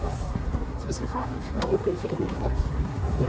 Rue Verheyden, Gare de l'Ouest, Molenbeek-Saint-Jean, Bruxelles - Weststation/Rue Verheyden-Ambiance
Multiple layers of the soundscape of Rue Verheyden near Weststation. The regular pulse of the train in the distance, traffic, birds, people walking, talking, wind and trees.
Anderlecht, Belgium, 15 October 2016, 15:00